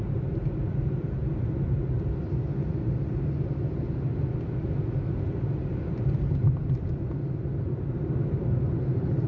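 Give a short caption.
Steady low rumble of a car driving on an expressway, heard from inside the cabin: tyre and engine noise.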